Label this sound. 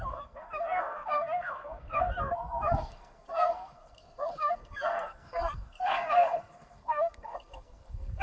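hound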